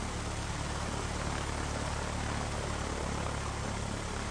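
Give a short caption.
The Lycoming O-360 four-cylinder air-cooled engine of a Grumman American AA-5B Tiger light aircraft running steadily with its propeller turning, just after being started.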